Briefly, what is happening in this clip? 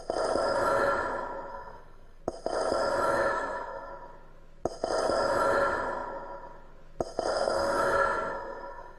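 A looped sound in the soundtrack.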